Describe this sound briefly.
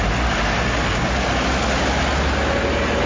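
Heavy diesel trucks passing close by on an asphalt road, with a deep engine rumble and tyre noise mixed with passing motorcycles.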